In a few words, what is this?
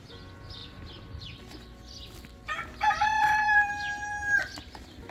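rooster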